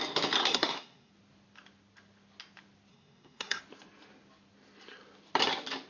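Small hard plastic Playmobil bed parts clattering and clicking as they are handled on a table and plugged together by hand. A burst of clatter comes at the start, a few single clicks follow, and two more bursts come near the end.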